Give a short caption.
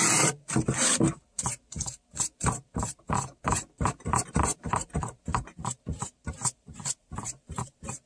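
Paintbrush dabbing paint onto a crinkled foil-covered surface.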